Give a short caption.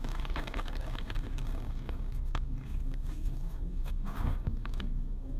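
Blocks of reformed gym chalk crushed and crumbled between the fingers, giving irregular dry crunches and crackles as the pressed chunks break down into soft powder.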